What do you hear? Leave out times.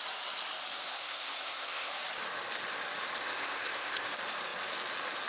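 Sliced onion, bell pepper and chopped tomatoes sizzling steadily in a frying pan.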